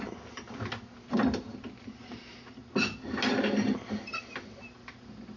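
A woodturning lathe's metal tool rest being moved and set in place: two sharp metal knocks about a second and a half apart, with some scraping and handling noise after the second.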